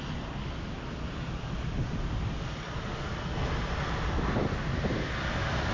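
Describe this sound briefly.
Wind buffeting the microphone, a fluctuating low rumble, over the steady sound of road traffic.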